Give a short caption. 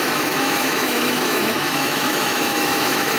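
Prestige electric mixer grinder running at full speed, its steel jar grinding garlic with salt and ground ginger into a thick paste without water.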